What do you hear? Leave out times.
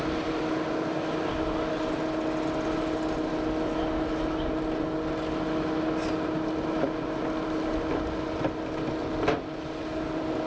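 Steady hum of a camera drone's propellers, one unchanging pitch with overtones, over a low rumble of wind on its microphone.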